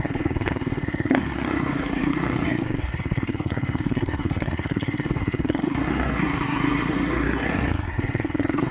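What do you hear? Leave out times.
Kawasaki KX450F dirt bike's single-cylinder four-stroke engine running under way, its revs rising and falling with the throttle.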